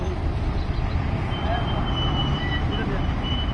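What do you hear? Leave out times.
Diesel city buses and traffic making a steady low rumble.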